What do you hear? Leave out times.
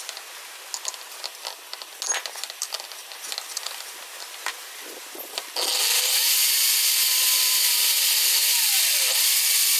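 Light handling clicks.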